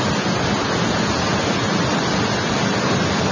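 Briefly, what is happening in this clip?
Heavy rain and a waterfall blending into one steady, even hiss of falling water.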